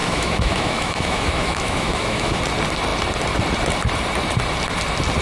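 Steady rain falling, with irregular sharp taps of single drops striking close by.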